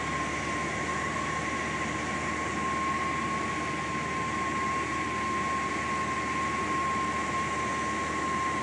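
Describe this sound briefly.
Aeroplane engine running steadily, heard from inside the cabin as a loud, even drone with a steady high-pitched whine over it.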